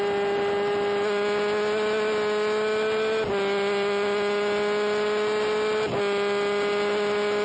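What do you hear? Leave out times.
250cc superkart engine at racing speed, heard close up from onboard with wind rush. It holds a loud, steady high note, and its pitch drops and climbs back several times at the gear changes and corners.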